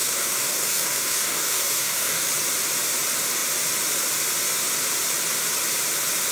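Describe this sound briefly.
Fast river water rushing over rocky rapids: a steady, even wash of white-water noise.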